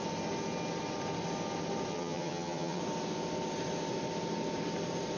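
Steady machinery noise: a continuous hum and hiss with a thin, even whine, unchanging throughout.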